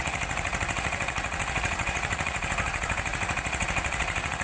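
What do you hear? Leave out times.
Diesel engine running steadily with a fast, even chugging beat.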